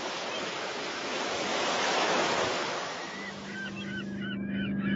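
Sea waves washing in, swelling and then fading away. A few seconds in, a low steady hum comes up, and a flock of birds starts calling with many short, curling cries.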